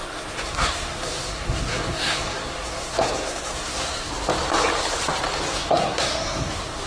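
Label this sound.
knocks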